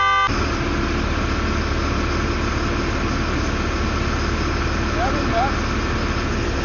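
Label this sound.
car horn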